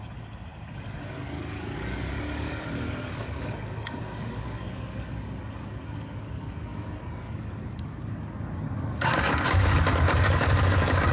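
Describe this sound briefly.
Ducati Monster S4's L-twin engine.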